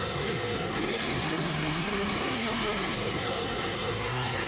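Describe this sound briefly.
Boat engines running steadily as a tug tows a barge against a strong current, over the rush of churning water through a sluice gate.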